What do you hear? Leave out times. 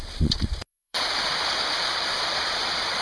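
Low, irregular thumps and a few sharp knocks. After a sudden break, the steady rush of a fast-flowing river.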